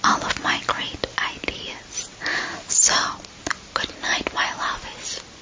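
A woman whispering close into a microphone: soft, breathy words with short clicks in between.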